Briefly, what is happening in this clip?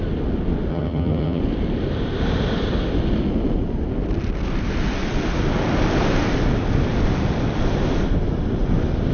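Wind buffeting a camera microphone in paragliding flight: a steady low rumble of rushing noise that swells in gusts several times.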